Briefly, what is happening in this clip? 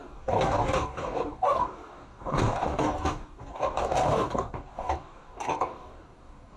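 Hard plastic storage tote and its lid being pulled and shifted out of a cluttered pile: irregular knocks, scrapes and rattles.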